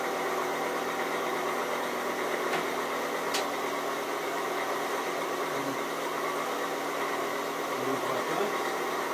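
Schaublin SV52 milling machine running with a steady hum, its table traversing under power feed. A single sharp click comes about three and a half seconds in.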